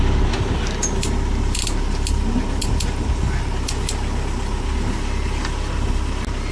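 Scattered metallic clicks and short rattles from a fishing reel under load as a big fish is fought on a bent rod, with a longer rattle about one and a half seconds in and another near the end, over low wind noise on the microphone.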